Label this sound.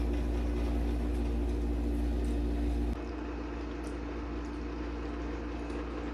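chopsticks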